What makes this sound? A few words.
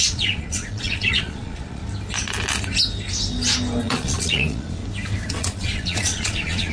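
candy wrapper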